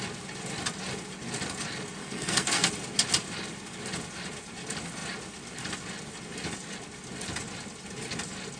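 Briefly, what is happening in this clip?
Tractor and International small square baler running in a hayfield, a steady low engine hum with irregular clicks and knocks from the baler, getting fainter as they pull away.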